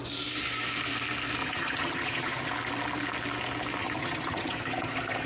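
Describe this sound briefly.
Beaten eggs poured into a hot nonstick frying pan, sizzling in the bubbling fat with small pops.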